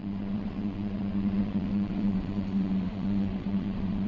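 200 kW three-phase inverter running in an overload test: a steady electrical hum over an even rush of noise, with a faint high-pitched whine above it.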